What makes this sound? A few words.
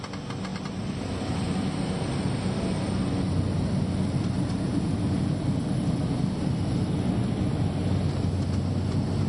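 turboprop airplane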